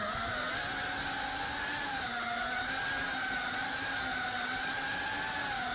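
FPV quadcopter's electric motors and propellers whining steadily, the pitch wavering slightly up and down with the throttle, heard through the drone's onboard action camera.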